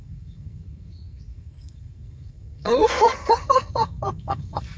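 Wind rumbling on the microphone; about three seconds in, a person's voice cries out in a quick run of pitched, fading pulses, laughter-like, in reaction to a putt stopping just short of dropping.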